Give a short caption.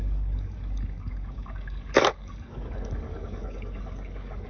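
Water trickling steadily.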